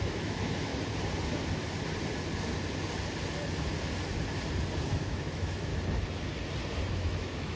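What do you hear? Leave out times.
Ocean surf washing and breaking in a steady wash of noise, with wind rumbling on the microphone.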